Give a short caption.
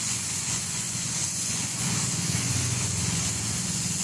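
Oxy-fuel cutting torch on a circle-cutting arm burning through thick steel plate: a steady hiss of gas and cutting oxygen.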